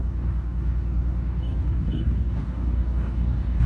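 A trawler's inboard engine running steadily as the boat cruises, a constant low drone.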